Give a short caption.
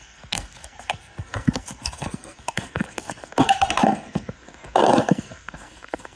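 Close-up handling of a small plastic toy bottle with a flip-top cap: scattered clicks and taps with short bursts of rustling.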